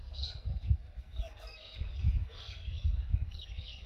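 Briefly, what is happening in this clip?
Outdoor ambience of birds chirping and calling irregularly, over a gusty low rumble of wind on the microphone.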